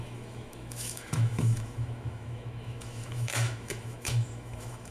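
A foil trading-card pack and its plastic wrapping being crinkled and torn open by hand: a few sharp crinkles and snaps, the loudest about three and a half seconds in. A steady low hum runs underneath.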